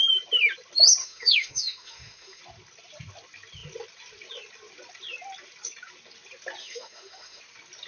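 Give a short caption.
Juvenile oriental magpie-robin singing in quick runs of short, sharp whistles and chirps.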